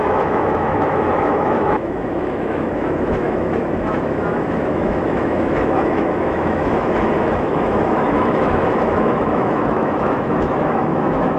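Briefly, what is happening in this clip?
Narrow-gauge steam-hauled train running at speed, heard from an open coach window: a loud, steady rumble and rush of wheels on rail and passing air.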